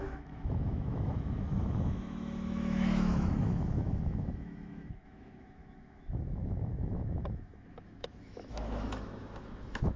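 Road traffic passing close by: one vehicle swells to its loudest about three seconds in with a steady engine hum, then fades, and more vehicle noise rises and falls later.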